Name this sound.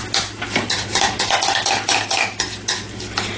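mixing bowl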